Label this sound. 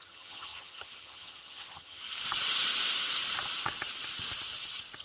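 waves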